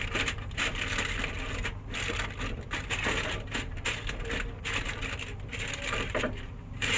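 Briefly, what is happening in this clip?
Aluminium foil crinkling and crackling as it is pressed and crimped over the rim of a round cake pan, with a steady low hum underneath. The pan is being covered before steaming so that condensed water does not drip onto the cake.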